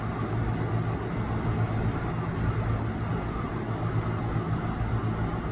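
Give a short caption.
Steady low mechanical hum with an even rushing noise over it, unchanging in level.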